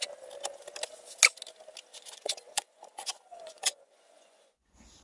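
Irregular light metallic clicks and taps of a steel rule and a metal speed square being handled and set down on a plywood sheet while lines are pencilled in, over a faint wavering hum. The tapping stops about three and a half seconds in, with one more knock near the end.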